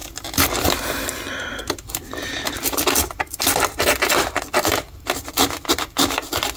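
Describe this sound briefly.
Knife blade cutting and scraping at a cardboard box to open it.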